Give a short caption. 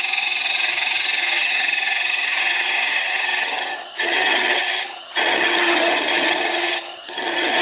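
Hollowing tool cutting inside a spinning end-grain wooden box blank on a wood lathe.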